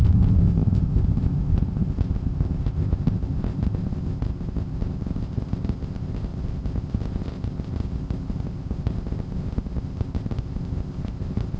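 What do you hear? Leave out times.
Inside the cabin of a Boeing 737-800 on takeoff and initial climb: the CFM56-7B engines at takeoff thrust make a loud, steady low rumble, with a faint high whine above it.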